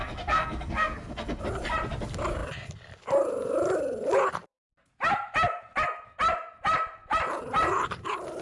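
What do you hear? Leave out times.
Dogs barking fiercely and loudly in quick runs of barks. Several separate barking recordings follow one another, each ending in an abrupt cut.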